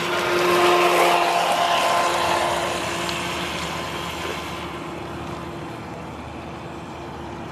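Brushed electric motor of a 17-inch Aquacraft Miss Geico RC boat whining steadily at speed over the hiss of water off the hull. It is loudest about half a second in, then fades as the boat runs away.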